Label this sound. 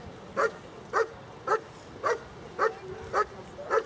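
dog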